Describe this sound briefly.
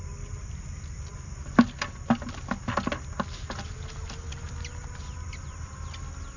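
Steady, high-pitched insect chorus running unbroken.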